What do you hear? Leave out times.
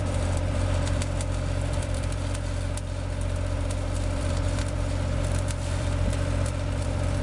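Stick (shielded metal arc) welding arc crackling and spitting steadily on a steel pipe joint, over a steady low machine hum.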